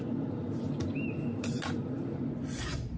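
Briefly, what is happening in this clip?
A few sharp knocks and clicks on a wooden cutting board.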